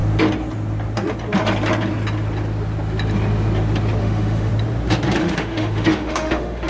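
New Holland backhoe loader's diesel engine running steadily while its bucket digs into soil and concrete rubble, with the scraping and clattering of stones and clods coming in several bunches, thickest in the second half.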